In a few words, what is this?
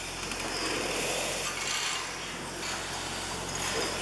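gas engine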